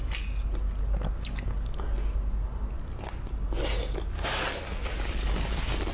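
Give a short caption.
Close-miked chewing and biting of a cooked baby octopus: a continual run of wet clicks and crunches.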